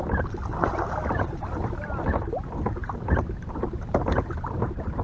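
A small striped bass splashing at the water's surface in short, irregular splashes as it is reeled up to a kayak and lifted out of the water.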